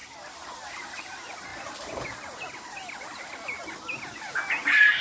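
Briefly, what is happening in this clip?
Scattered short calls from caged quail and other poultry, over a steady low background hum, with a few louder knocks and clatter from handling the cages.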